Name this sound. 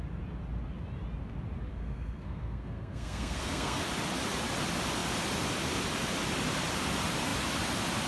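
river rapids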